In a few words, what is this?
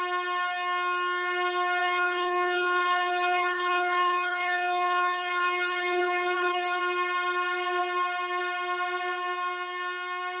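horn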